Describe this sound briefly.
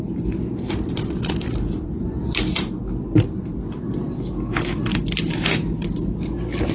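Hands peeling tape off plastic photocard sleeves and handling the crinkly plastic: irregular short rips and crackles.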